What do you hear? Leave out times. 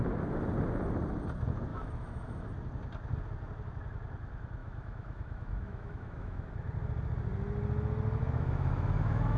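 Riding on a 2015 Yamaha FZ-07's 689 cc parallel-twin: heavy wind rush over the helmet-mounted microphone at highway speed, which eases as the bike slows.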